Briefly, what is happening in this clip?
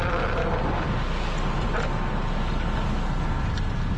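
Crab boat's engine and hydraulic pot hauler running steadily, with wind noise on the microphone.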